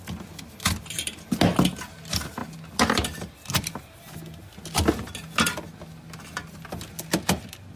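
Irregular clicks, knocks and rattles of plugs, cords and a plastic power strip being handled and taken off the wall, the loudest knocks a little under two seconds in and at about three seconds.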